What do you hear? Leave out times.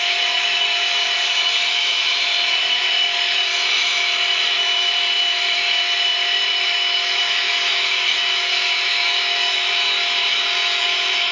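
Vertical-column stone profiling machine cutting a stone sphere: a steady, high grinding hiss with a constant whine.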